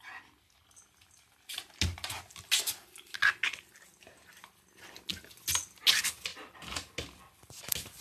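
German Shepherd mouthing and nuzzling a ginger kitten: irregular short mouth clicks and scuffling sounds, with the loudest ones about one and a half seconds in and again near the middle.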